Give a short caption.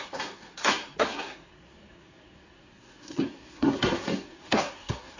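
Two clusters of short knocks and thuds.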